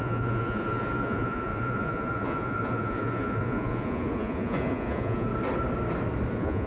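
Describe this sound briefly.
New York City Subway trains running through an underground station: a steady rumble and hum of the cars on the track.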